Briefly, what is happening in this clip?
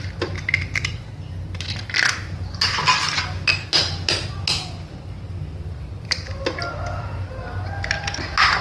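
Eggs being cracked one by one into a plastic mixer bowl: scattered sharp taps, cracks and clinks of shell and a metal spoon.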